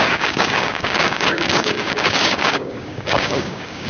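Paper rustling and handling noise close to the microphone, an irregular crackle for about the first three seconds, with one sharp click a little after.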